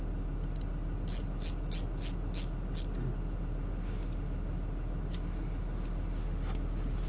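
A ratcheting screwdriver gives a quick run of about six clicks, some a second in, as it tightens the cover-plate screw on a ratchet head being put back together. A steady low hum runs underneath.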